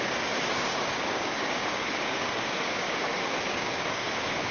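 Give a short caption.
Steady rush of water running in a partly drained canal lock chamber, an even hiss-like roar without pauses.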